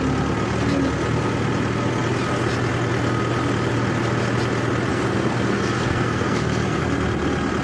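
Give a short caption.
Farm tractor's diesel engine running steadily while the tractor drives along, heard from the driver's seat.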